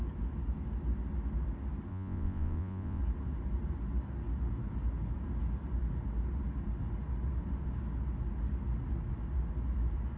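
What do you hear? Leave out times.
Cabin noise inside a Boeing 737-800: a steady, loud low rumble of its CFM56 turbofan engines and airflow, with a faint steady whine above it.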